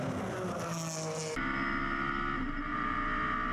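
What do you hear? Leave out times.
GT race car engines at trackside, their note rising and falling through gear changes as the cars corner.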